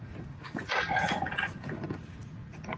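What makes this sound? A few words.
tool handling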